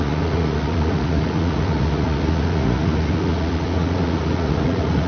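Steady wind-like air noise heard inside a moving car's cabin, over the engine's low hum. The driver suspects foam sponges by the radiator were blown off when the engine was pressure-washed.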